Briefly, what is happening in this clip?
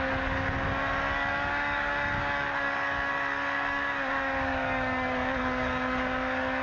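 Suzuki GSX-R600 K4 inline-four sportbike engine running hard at high revs, with wind noise at track speed.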